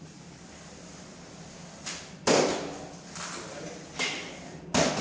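Trowel spreading adhesive across a sheet of FRP panel: after about two seconds, four or five quick scraping strokes, each starting sharply and fading away.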